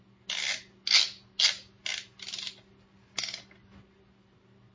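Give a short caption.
Click-type torque wrench tightening a car wheel's lug nuts to 110 foot-pounds in a star pattern: a long series of sharp metallic clicks, some single and some in quick runs of several.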